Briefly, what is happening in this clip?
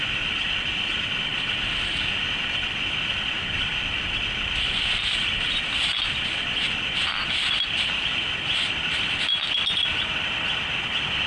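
Australian brushturkey foraging in garbage, its beak and feet working through plastic bags and bottles.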